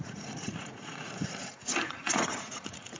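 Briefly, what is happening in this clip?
Skateboard wheels rolling on asphalt, with small clicks.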